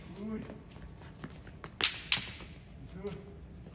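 Bamboo kendo shinai striking in basic-strike practice: two sharp cracks in quick succession about two seconds in.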